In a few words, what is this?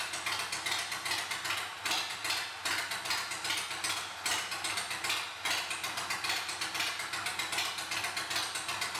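motorcycle engine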